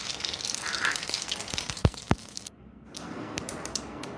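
Cumin and mustard seeds sizzling and crackling in hot oil in a steel pot, with scattered pops and two sharp clicks about two seconds in.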